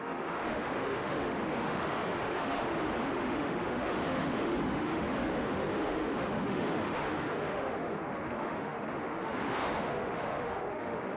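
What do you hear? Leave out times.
Eurofighter Typhoon's twin Eurojet EJ200 turbofans.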